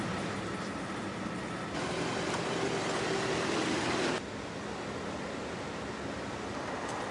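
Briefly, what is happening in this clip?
A city bus and a motorcycle running in road traffic.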